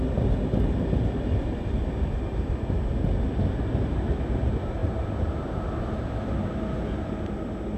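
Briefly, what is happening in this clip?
RER B MI79 electric train pulling out of the station: its traction motors whine in shifting tones while the wheels rumble on the rails. The rumble grows loudest as the cars pass.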